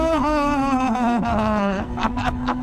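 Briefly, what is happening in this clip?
Kawasaki ZX-10R's inline-four engine revving up and dropping back as it is shifted through the gears.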